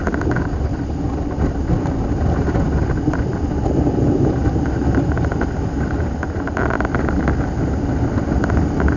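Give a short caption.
Motorcycle running at road speed, its engine rumble mixed with steady wind rush on the microphone.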